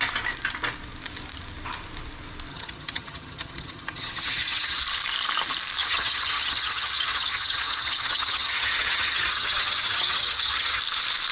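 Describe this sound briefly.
Hot oil crackling lightly in a stainless steel frying pan.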